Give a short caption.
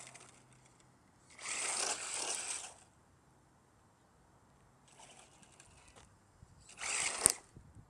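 Tamiya TA02 electric radio-controlled car driving on asphalt, heard in short bursts of motor whine and tyre noise each time it passes close.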